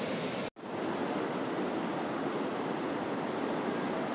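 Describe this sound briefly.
River water rushing over a low stepped weir and through boulder rapids: a steady, full rushing noise.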